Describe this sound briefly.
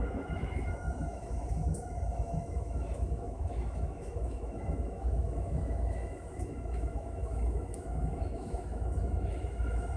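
Sotetsu electric commuter train running at speed, heard from inside the front car: a steady rumble of wheels on rail with a few steady whining tones over it.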